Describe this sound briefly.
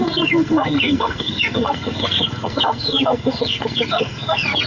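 Farmyard chickens clucking and cheeping.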